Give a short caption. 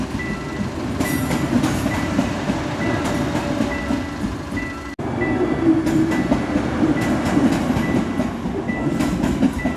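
KTX-Sancheon high-speed train passing, its wheels rumbling steadily on the rails.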